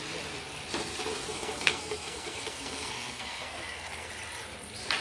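An FTC competition robot's electric drive motors and gearboxes whirring steadily as it drives across the field, with a few sharp clicks.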